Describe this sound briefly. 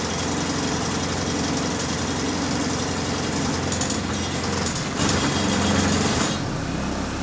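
Engine of a Go-Ahead London single-deck bus (WS116), heard from the passenger cabin, running with a steady hum under rattles of the bus body.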